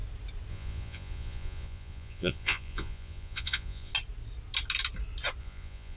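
Scattered metallic clicks and clinks of wrenches and sockets on the fuel filter's banjo bolts as they are snugged down, starting about halfway through, over a low steady rumble.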